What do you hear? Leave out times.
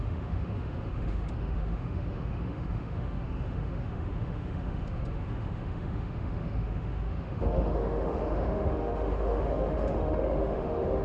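Several Sikorsky UH-60 Black Hawk helicopters flying past, a steady rumble of rotors and turbine engines.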